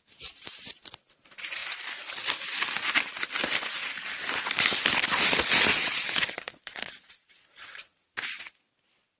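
Yellow padded kraft mailer envelope being handled and turned over, its paper and padding crinkling and rustling for about seven seconds, then a short rustle near the end.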